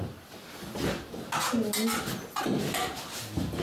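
Spoons and crockery clinking at a table meal: a spoon against a bowl and mugs set down, a few sharp clinks in the second half, with low voices in the background.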